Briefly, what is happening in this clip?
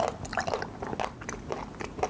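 Close-miked chewing and biting of wild raspberries: a dense, continuous stream of small crunching clicks.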